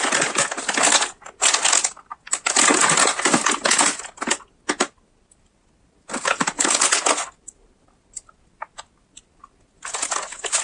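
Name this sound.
snack bag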